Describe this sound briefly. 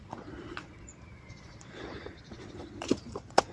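Footsteps through dry grass and fallen branches.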